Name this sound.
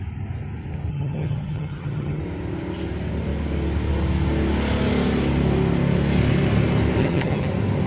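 motor vehicle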